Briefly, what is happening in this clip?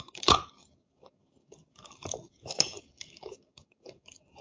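Close-up crunching bites and chewing of a hard, chalky white block, an irregular run of dry crunches.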